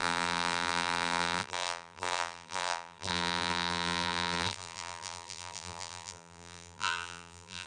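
Electric mixer grinder (mixie) with a stainless-steel jar dry-grinding a white powder, its lid held down by hand. It runs steadily for about two seconds, gives three short pulses, and runs again for about a second and a half. Then comes a quieter stretch of soft rattling as a hand stirs flour through peanuts and split gram in a steel bowl.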